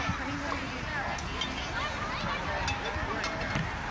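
Background chatter of several overlapping voices from spectators and players at a softball field, with a few faint short clicks.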